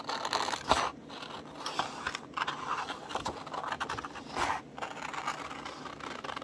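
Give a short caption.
Scissors cutting through a printed paper page in short, irregular snips, fussy-cutting around a face.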